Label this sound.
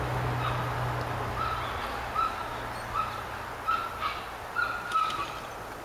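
bird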